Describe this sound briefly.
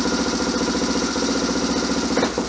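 Freshly rebuilt Yamaha Raptor 660 ATV's big-bore 686 single-cylinder four-stroke engine being started for its first run after the rebuild.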